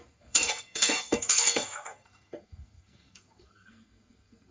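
Metal spatula scraping and clanking against a metal kadai as raw marinated chicken and potatoes are stirred, in two loud bursts over the first two seconds, then only a few faint ticks.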